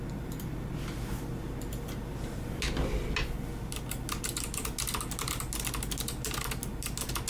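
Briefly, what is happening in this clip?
Typing on a computer keyboard.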